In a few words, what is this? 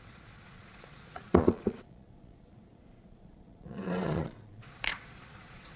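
frying pan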